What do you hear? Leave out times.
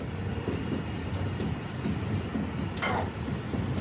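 Steady low rumble of workshop machinery.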